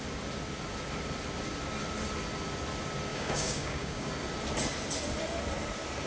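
Hydraulic press brake running steadily, its pump and motor giving an even mechanical drone with a faint steady whine. A few sharp metallic clanks near the middle come from perforated steel sheet being handled and set on the press bed.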